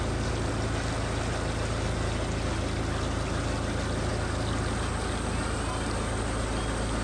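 Motorboat engine running steadily as the boat travels along the canal, with the noise of the water; it cuts off suddenly near the end.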